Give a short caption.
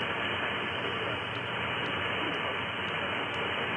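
Shortwave communications receiver's loudspeaker playing steady static hiss with no clear station audible, the hiss dull and without highs as heard through the radio's narrow audio passband. A few faint clicks sit over it.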